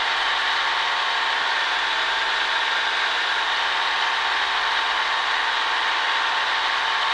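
Cessna 140A's engine and propeller droning steadily in cruise flight, heard from inside the cockpit.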